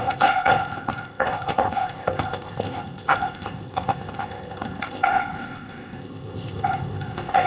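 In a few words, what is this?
spoon in pan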